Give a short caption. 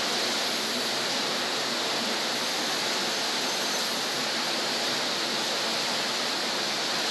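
Belt-driven label scraper machine running, a loud steady rushing noise with no pauses or changes in speed.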